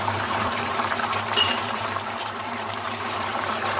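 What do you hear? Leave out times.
Wok on the stove.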